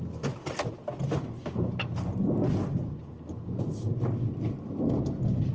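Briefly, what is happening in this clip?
A BMW SUV's engine runs under load as it drives into a muddy bog, with repeated splashes of mud and water and knocks and thuds against the body throughout.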